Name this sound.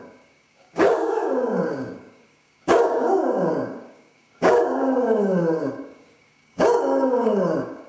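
dog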